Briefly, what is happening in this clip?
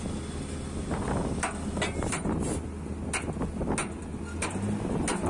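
Truck-mounted borewell drilling rig running steadily with a low engine hum.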